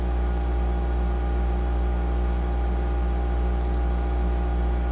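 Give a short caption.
Steady electrical mains hum with its evenly spaced overtones and a faint hiss, unchanging throughout.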